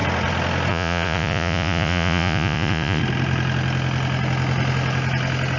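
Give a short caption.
John Deere four-cylinder turbo diesel engine of a Husqvarna FS6600 concrete saw idling steadily.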